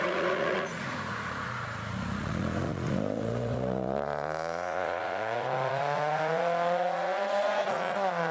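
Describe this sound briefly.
Car engine being revved hard, its pitch climbing and falling again and again.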